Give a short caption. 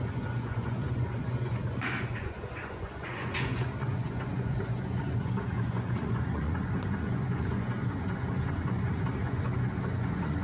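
Homemade magnet-motor machine running, its flywheels and crank linkage turning with a steady low hum and faint scattered ticks.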